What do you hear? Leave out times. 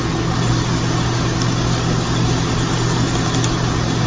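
Steady low mechanical hum, as of a small motor or appliance running, made of a few unchanging low tones.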